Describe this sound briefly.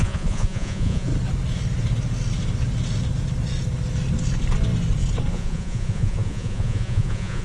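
Off-road 4x4 engine running at low revs, a steady low rumble.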